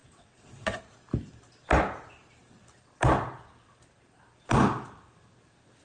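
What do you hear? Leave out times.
A run of sharp wooden knocks from a cane sword's wooden hilt being rapped during hilt assembly. Two lighter knocks come first.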